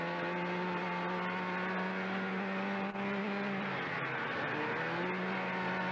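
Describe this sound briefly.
Snowmobile engine running under way, its pitch stepping up and down with the throttle.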